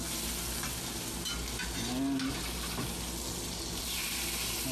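Speckled trout fillets sizzling steadily in hot butter in a nonstick frying pan, with a few sharp clicks and scrapes of a metal fish spatula against the pan as the fillets are turned.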